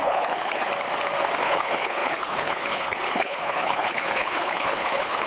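Large audience applauding: dense, steady clapping, with a faint steady tone underneath.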